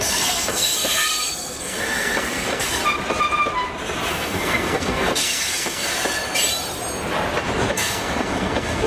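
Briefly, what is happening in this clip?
Freight train of covered hopper cars rolling past close by.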